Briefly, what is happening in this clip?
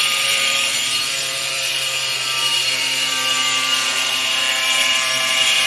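Handheld angle grinder with a cutting disc cutting through a fibre cement sheet: a motor whine under loud, gritty cutting noise.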